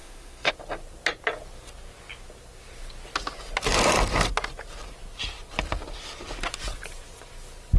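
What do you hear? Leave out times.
Nail-art tools and materials being handled close to the microphone: scattered sharp clicks and taps.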